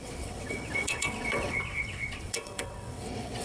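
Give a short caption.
Come-along ratchet being let off to release tension on a chain-link fence.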